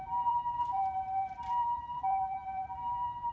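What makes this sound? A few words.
ambulance siren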